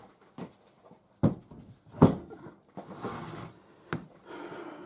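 Clunks and knocks of metal parts being handled on a workbench as a lump of steel is set down and a bearing on its shaft is placed on it. The loudest knock comes about two seconds in, with rubbing and sliding sounds between the knocks.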